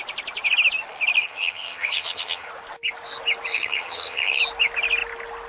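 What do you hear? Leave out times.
Several birds singing: repeated short high chirps and quick trills, one after another.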